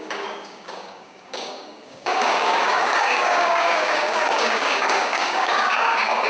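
An audience breaks into cheering and calling out, with some clapping, starting suddenly about two seconds in after quieter room sounds.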